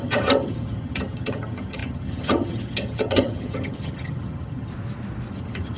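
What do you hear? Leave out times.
Metal clicks and clinks of an adjustable wrench and gloved hands working a refrigeration line fitting, loosening it to take out its strainer screen. The clicks come in short clusters.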